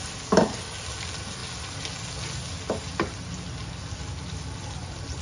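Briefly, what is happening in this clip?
Green peas being stirred into a sizzling masala in a nonstick wok with a silicone spatula.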